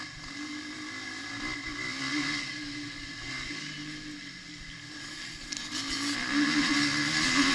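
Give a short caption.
Suzuki RM-Z250 single-cylinder four-stroke motocross engine heard close up from on the bike, its revs rising and falling through corners and straights.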